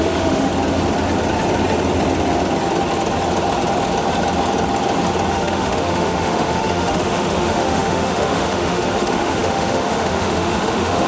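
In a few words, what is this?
ship engine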